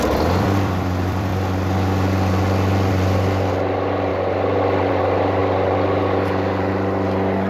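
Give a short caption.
Tecumseh LEV120 four-stroke engine on a walk-behind lawn mower catching and coming up to speed.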